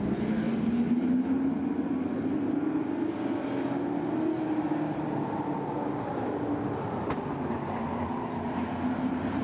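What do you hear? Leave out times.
Racing trucks' engines running laps on a short oval track, the engine note rising and falling as they accelerate and back off.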